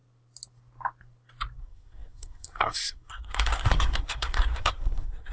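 Typing on a computer keyboard: a few separate keystrokes at first, then a quick, steady run of clicking keys from about two and a half seconds in.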